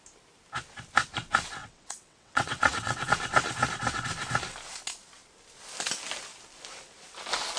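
Dry twigs snapping in quick runs of sharp cracks, densest about two and a half to four and a half seconds in, followed by softer crackling as a small kindling fire catches.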